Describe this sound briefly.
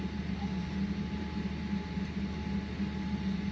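Steady cabin hum of an airliner on the ground.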